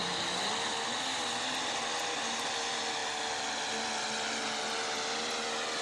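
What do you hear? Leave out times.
Modified pulling tractor's engine running hard at full throttle while it drags a weight-transfer sled.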